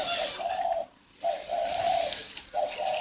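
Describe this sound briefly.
Caged doves cooing faintly in a run of low, drawn-out coos with a few short breaks.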